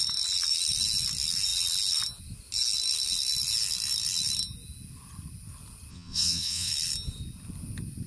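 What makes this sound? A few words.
fishing reel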